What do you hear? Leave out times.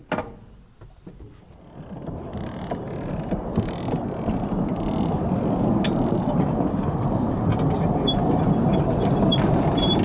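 Kerr Stuart No. 3128 of 1918 narrow-gauge steam locomotive pulling away with its train.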